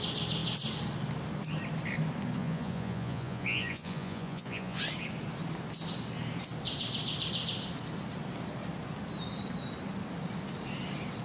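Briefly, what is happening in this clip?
Looped recording of birds chirping: short, sharp high chirps and a buzzy trill.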